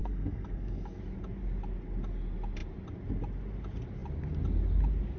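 Road and engine noise inside a moving car's cabin: a steady low rumble that swells briefly about four and a half seconds in.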